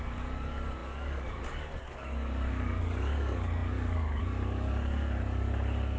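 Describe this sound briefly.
Motorcycle engine revving under load as the bike climbs a slippery mud hill track, its pitch rising and falling with the throttle.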